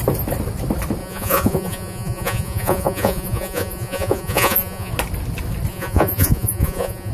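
Retriever chewing and mouthing a raw chicken leg: irregular wet clicks and crunches of teeth on meat and bone, with the leg knocking on the plastic crate floor. A steady low rumble runs underneath.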